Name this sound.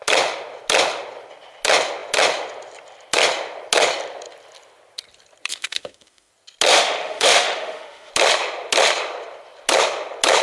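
pistol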